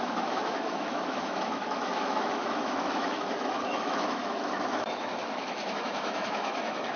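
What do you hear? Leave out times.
Roller coaster train running along its track, loud and steady.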